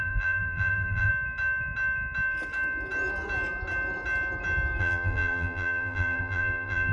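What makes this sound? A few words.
crossing bell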